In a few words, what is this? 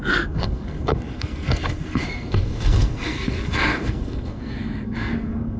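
woman's voice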